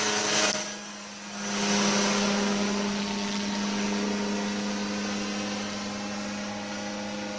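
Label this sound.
ultralight aircraft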